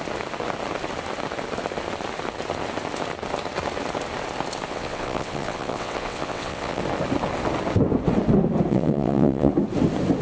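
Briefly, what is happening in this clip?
Heavy rain falling steadily on a village path, roofs and plants.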